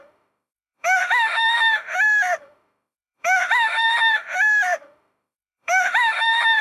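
Rooster crowing: three identical cock-a-doodle-doo crows, each about a second and a half long and about two and a half seconds apart, after the end of an earlier crow.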